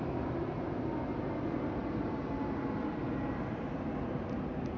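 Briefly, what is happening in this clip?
Airplane passing overhead: a steady engine drone whose low tone slowly falls in pitch.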